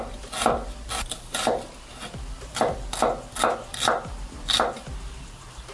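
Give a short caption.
Onion being sliced into thin half-rings with a large cleaver-style kitchen knife on a wooden cutting board.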